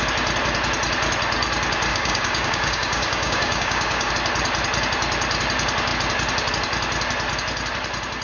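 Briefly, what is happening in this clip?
Honda V-twin engine on a riding mower running steadily, with a fast, even pulse of firing strokes.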